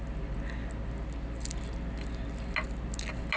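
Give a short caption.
A person eating: soft chewing with three sharp clicks, over a steady low hum.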